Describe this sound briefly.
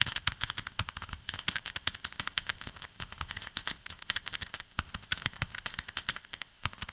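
Typing on an aki27 Cocot46plus keyboard fitted with Keyreative ABS Cherry-profile blank keycaps over Gateron Speed Silver linear switches: fast runs of clacking keystrokes broken by short pauses.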